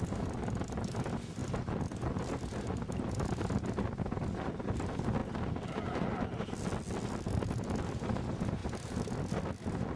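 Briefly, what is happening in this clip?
Wind buffeting the microphone on an open boat at sea: a steady, loud rush of noise, heaviest in the low end.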